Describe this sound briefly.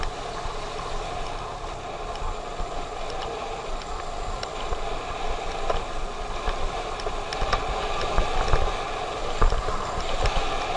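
Motorcycle engine running as the bike rides along a rough road, with low wind rumble on the microphone and a few sharp knocks from bumps.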